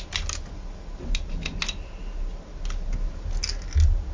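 Sharp clicks and snips from a hand wire-stripping tool and the handling of a multi-core ribbon cable, with a dull knock about three and a half seconds in.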